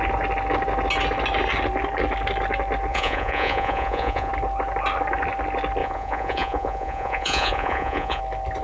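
Slotted metal spatula stirring thick chicken korma in a stainless steel pan, with a soft wet squelch of the sauce and a few sharp clinks as the spatula knocks the pan.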